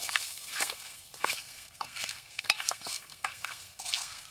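A bare hand mixing salt and turmeric into raw katla fish pieces in a bowl: wet squelching and rubbing in irregular strokes, about two or three a second.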